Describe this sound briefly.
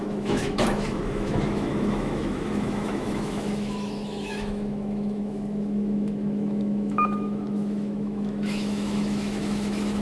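Kone traction elevator heard from inside the car.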